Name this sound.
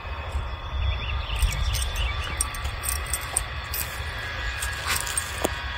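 dog rolling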